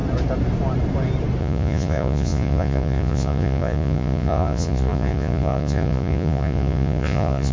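Steady drone of an airliner cabin with a constant low hum, with a man talking over it.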